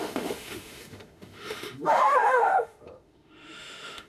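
A dog barking once, a drawn-out bark about two seconds in, with plastic bubble wrap rustling and radio sets clicking as they are handled.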